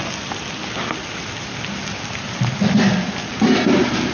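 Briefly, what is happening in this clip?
Idli batter and onion-tomato masala sizzling steadily on a hot iron griddle (tawa).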